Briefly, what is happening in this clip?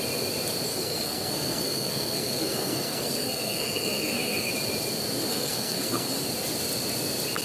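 Woodland ambience: a steady high-pitched insect drone.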